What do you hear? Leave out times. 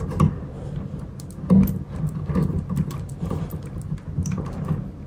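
Parts of a Tunze Osmolator 3 auto top-off system being handled and fitted together: scattered light clicks and taps.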